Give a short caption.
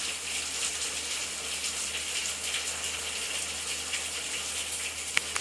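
Hard rain falling steadily as an even hiss, heard from behind a window pane, with scattered taps of single drops.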